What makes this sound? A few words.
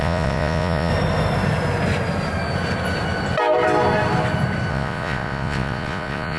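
train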